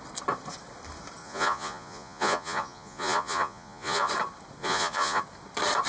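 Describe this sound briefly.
A fixed-blade knife slicing a peeled onion on a wooden cutting board: about ten slow cuts, each a crisp crunch through the onion ending in a tap on the board.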